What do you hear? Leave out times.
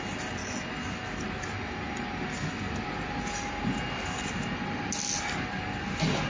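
Steady machinery hum with a faint constant whine.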